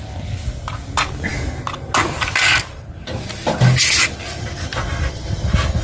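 Several sharp clicks and short scrapes at a gas geyser's pilot burner as the pilot is lit by hand, the loudest near the middle, over a low rumble.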